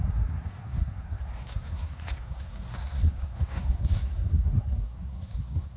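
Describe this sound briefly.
Wind buffeting the microphone, an uneven low rumble.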